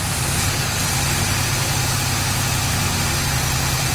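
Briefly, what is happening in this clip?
The 1957 GMC 100 pickup's engine is running after years of sitting, its throttle worked by hand at the carburetor so the engine speed rises and falls a few times. It sounds worn ('whooped') but has no audible knock, which the owner takes as a sign that the engine did not seize.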